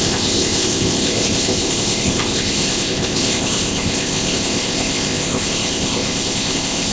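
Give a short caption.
Steady hiss of water boiling hard beneath a stacked-pot steamer of king crab legs.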